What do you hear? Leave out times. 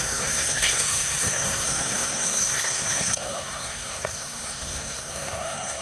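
Chicken wings and drumsticks sizzling as they fry in hot oil in a pan, turned with a wooden spatula.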